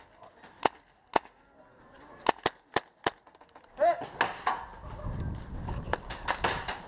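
Tippmann M4 gas airsoft rifle firing single shots on semi-auto, in a quick string of sharp cracks. About four seconds in comes a brief shout, then more shots over a low rumble on the microphone as the shooter moves.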